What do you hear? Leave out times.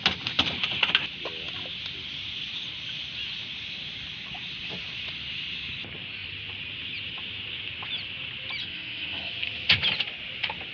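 Two spells of rapid knocking and slapping inside a small fishing boat, from fish freshly taken out of a gill net flapping against the hull, over a steady high-pitched background chirring.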